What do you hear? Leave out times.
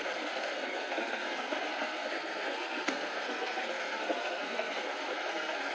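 Creek water flowing steadily, a constant even hiss of running water.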